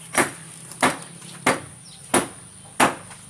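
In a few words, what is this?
striking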